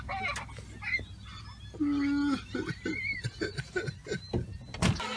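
Gulls calling in short rising-and-falling cries over a car's steady low rumble, with a steady half-second hum about one and a half seconds in. A sharp click near the end cuts the sound off.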